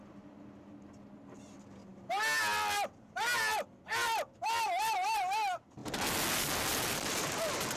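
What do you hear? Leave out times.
Over a low vehicle hum, a person screams in four high-pitched bursts, the last one wavering up and down.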